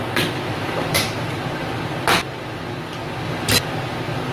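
Woodworking clamps being handled and taken off a plywood frame: four sharp clacks of clamp parts knocking against the wood and each other, the third the loudest. Under them runs a steady fan-like hum.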